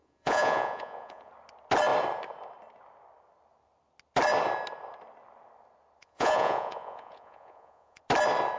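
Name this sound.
pistol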